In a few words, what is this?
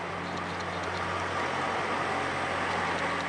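forklift engine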